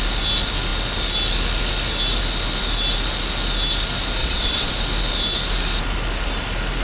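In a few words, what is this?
insect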